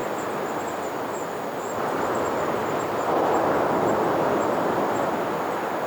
Palaha Sea Walk, Makefu, Niue - Palaha Atmos
June 2012